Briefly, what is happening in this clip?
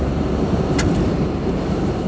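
Steady road and engine noise inside a car's cabin while driving on a highway, a constant low rumble with no let-up.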